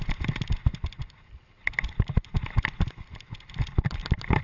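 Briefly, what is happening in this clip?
Mountain bike rattling and clattering at speed over a rough dirt trail.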